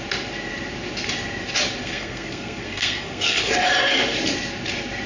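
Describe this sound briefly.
A few light clicks and taps of thin wooden pieces being pressed into the slots of a small wooden tray.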